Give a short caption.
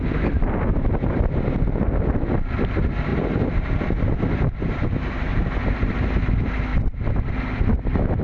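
Wind buffeting the microphone aboard a sailing yacht under way, a loud, steady rushing rumble broken by frequent gusty thumps.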